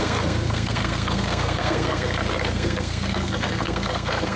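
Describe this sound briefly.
Komatsu D20P bulldozer's diesel engine running steadily under work, with irregular knocks and rattles throughout.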